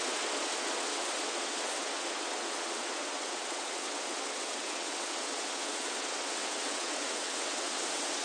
Leaves rustle in the wind
Relaxed athmosphere of rustling leaves in the wind in a forest. Recorded during a short walk.
nature, trees, wind, rustles, leaves, tree, forest, birds, field-recording